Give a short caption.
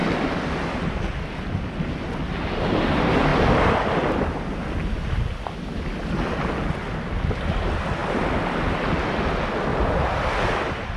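Small waves washing onto a sandy beach.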